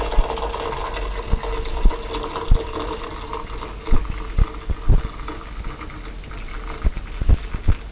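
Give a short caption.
Just-boiled water poured in a steady stream from a collapsible silicone kettle into an aluminium canteen cup, splashing as the cup fills, with scattered low knocks.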